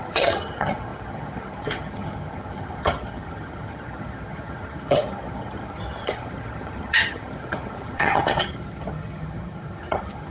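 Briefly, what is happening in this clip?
Knife cutting garlic scapes on a wooden cutting board: scattered, uneven sharp chops.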